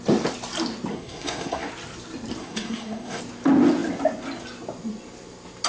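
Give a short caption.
Dishes and pans being washed at a kitchen sink and set into a wire dish drainer: scattered clinks and knocks.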